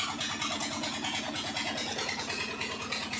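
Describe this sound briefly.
An engine idling steadily, a constant low running sound with an even pulse.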